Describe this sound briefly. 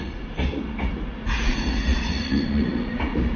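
Class 390 Pendolino electric train pulling into a platform.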